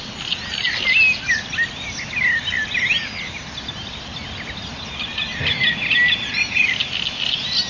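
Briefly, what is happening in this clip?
Several songbirds singing, a busy mix of rapid chirps and trills.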